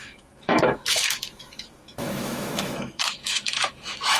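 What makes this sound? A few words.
baking tray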